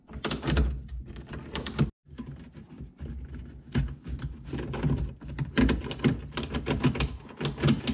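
Irregular clicks, taps and knocks of hard plastic as a whitewater kayak's outfitting is handled: the seat and backband ratchet fittings are worked at the cockpit rim. The clicks come more densely in the second half.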